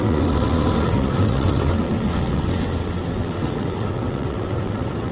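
Tractor engine running steadily under a front-mounted sugarcane loader, its low drone dropping off about one and a half seconds in.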